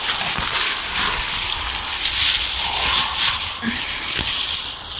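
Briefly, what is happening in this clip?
Rustling and brushing of low blueberry shrubs as Beauceron puppies push and nose through them, uneven throughout, with scattered light clicks of twigs.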